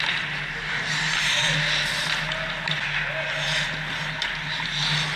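Ice hockey skate blades scraping and carving on rink ice, over a steady low hum, with a sharp clack about three seconds in and a few lighter clicks.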